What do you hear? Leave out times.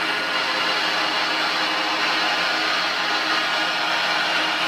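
Blanchard 18-36 vertical rotary surface grinder running under power: a steady machine hum and whine with several held tones, even in level throughout.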